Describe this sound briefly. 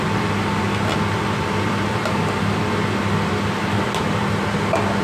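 Steady hum of an electric fan with a low drone. Over it come about half a dozen sharp, scattered clinks of a metal ladle knocking against a stainless steel pot during stirring.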